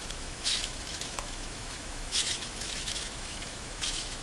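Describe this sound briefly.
Crepe paper rustling and crinkling in irregular short crackles as hands stretch and spread the cut paper petals.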